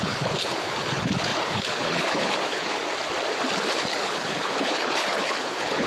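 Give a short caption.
Shallow mountain creek running over a gravel bed as someone wades through it, with a few sharp clicks.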